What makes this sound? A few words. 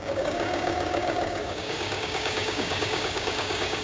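sewing machine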